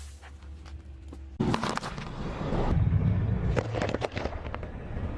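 Car tyre rolling onto a block of green floral foam, crunching it down, then a tyre rolling over a pale yellow squash, which bursts and splits with sharp crackling pops, over the low rumble of the car's engine. The scene changes abruptly about one and a half seconds in.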